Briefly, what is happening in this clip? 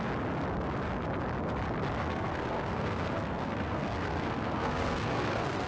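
Wind buffeting the microphone on an exposed mountainside: a steady, loud rushing noise with no breaks.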